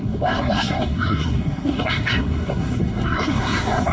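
Young children's high-pitched shouts and squeals while running about at play, in three short bursts, over a steady low background rumble.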